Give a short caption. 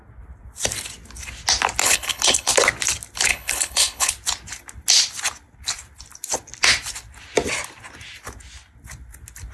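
Thick, glossy slime squeezed and folded between the hands, giving a quick run of sharp clicking and popping from trapped air being pressed out.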